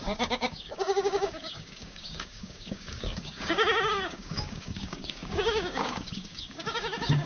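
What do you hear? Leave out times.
Young goat kids bleating, a dozen or so short wavering calls from several animals one after another.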